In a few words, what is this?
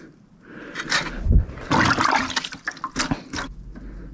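water splashing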